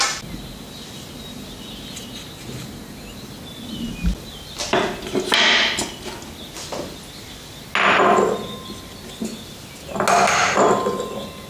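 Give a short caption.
Russell Hobbs electric hand mixer beating cream cheese and sugar in a glass bowl.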